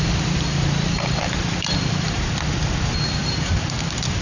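Sharp clicks and small cracks of raw sea crab shells being pried and snapped apart by hand over a steel bowl of water, a few spaced out, then a quick cluster near the end.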